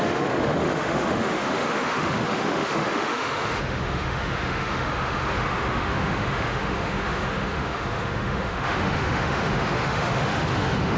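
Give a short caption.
Motorway traffic: heavy trucks and cars passing at speed, a steady rush of tyre and engine noise. The sound changes abruptly a few times, where clips are cut together.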